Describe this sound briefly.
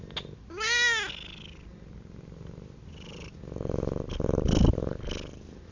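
Siamese cat purring while being stroked.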